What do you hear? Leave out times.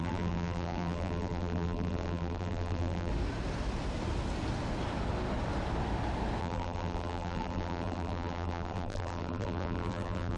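City street traffic and road noise heard from a moving bicycle.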